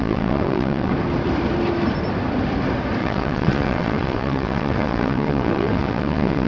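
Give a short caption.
Steady rushing outdoor background noise, with faint voices heard now and then.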